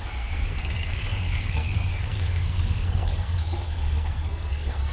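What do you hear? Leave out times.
Wind rumbling steadily on the microphone, with small birds singing over it: quick repeated high notes and trills.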